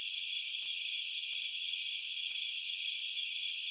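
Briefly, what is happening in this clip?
Steady, high-pitched insect chorus with an even, fine trill.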